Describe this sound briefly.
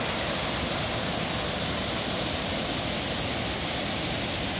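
Whitewater of a rocky mountain creek rushing over rapids at the top of a 47-foot waterfall.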